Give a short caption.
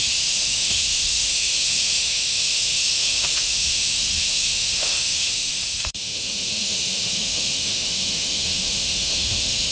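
Dense, steady, high hissing chorus of insects in tropical vegetation.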